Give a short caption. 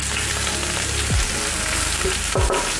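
Salmon fillets sizzling in hot oil in a cast iron pan, a steady frying hiss.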